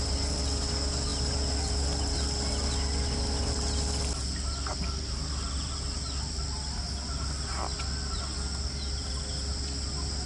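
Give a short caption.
Steady high-pitched insect chorus, like crickets or cicadas.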